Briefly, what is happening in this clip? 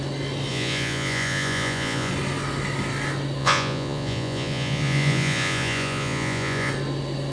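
Wood lathe running with a steady hum while a carbide-tipped turning tool cuts the spinning wood, throwing shavings; the cutting noise swells and fades with each pass of the tool.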